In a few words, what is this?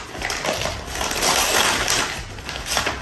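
packaging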